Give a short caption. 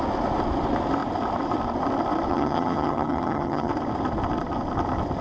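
Longboard wheels rolling over asphalt: a steady coarse rumble, with wind on the microphone.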